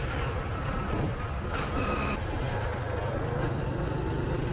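Motorcycle engine running steadily while riding, with wind noise on the helmet-mounted camera.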